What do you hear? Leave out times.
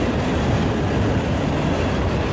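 Freight cars of a Norfolk Southern manifest train rolling past close by: the steady, unbroken noise of steel wheels on the rails as car after car goes by.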